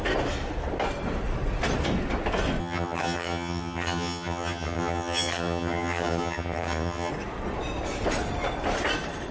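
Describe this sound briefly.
Diesel train moving slowly out of a station.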